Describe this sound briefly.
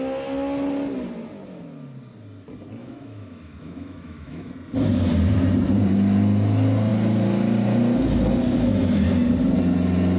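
Turbocharged Nissan Sunny's engine being run hard on a chassis dyno.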